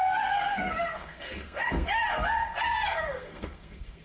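A child's high-pitched wavering cries: a held squeal that ends about a second in, then two shorter cries that rise and fall.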